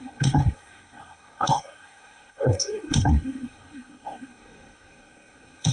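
Half a dozen sharp clicks and light knocks at irregular intervals, the kind made by handling a mouse, keyboard or desk objects near the microphone.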